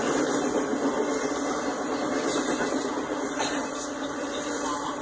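Double-stack intermodal freight train's container cars rolling past: a steady rumble of steel wheels on rail, with one sharp click about three and a half seconds in.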